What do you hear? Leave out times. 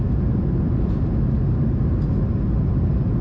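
Steady cabin noise of an Airbus A220-300 on approach with flaps extended, heard from a window seat over the wing: a deep, even rush of airflow and Pratt & Whitney PW1500G geared-turbofan engines, with a faint steady high tone above it.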